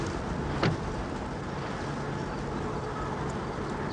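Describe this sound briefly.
Steady running noise of a car's engine and tyres on the road.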